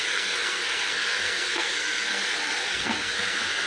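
Diced potatoes and onions frying in mustard oil in an open aluminium pressure cooker: a steady sizzling hiss, with two light taps a little under two and about three seconds in.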